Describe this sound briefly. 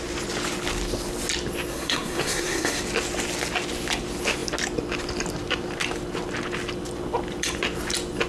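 Close-miked biting and chewing of a loaded burger, with wet smacking and crisp crunches from lettuce, onions and pickles, over a faint steady hum.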